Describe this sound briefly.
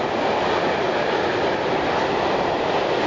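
Freight train wagons rolling along the rails, a steady rumble and clatter of wheels.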